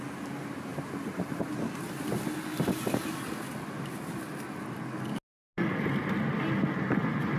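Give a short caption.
Car road and engine noise heard from inside the cabin while driving at around 30 mph.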